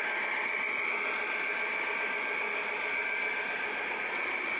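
Model freight train rolling past on the layout: a steady whirring of small metal wheels on the track, with a faint steady high whine running through it.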